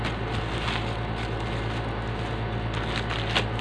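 Steady low hum and hiss of background noise, with a few faint clicks and rustles from hands handling a plastic perfume-mist bottle, most of them a little after the three-second mark.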